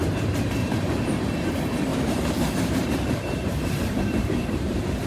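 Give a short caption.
Freight train of autorack and gondola cars rolling past on straight track: a loud, steady rumble and rattle of steel wheels on the rails. The grade-crossing bell rings a steady high tone over it.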